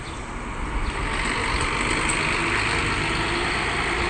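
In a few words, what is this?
bus engine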